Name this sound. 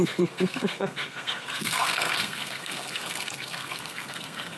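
dog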